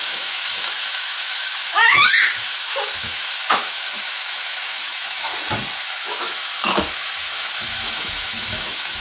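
Cranberries, shallots and butter sizzling steadily in a hot nonstick frying pan while sugar is stirred in with a wooden spatula, with a couple of light knocks of the spatula against the pan. A brief, loud, rising pitched sound cuts in about one and a half seconds in.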